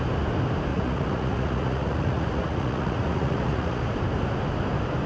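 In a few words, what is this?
surf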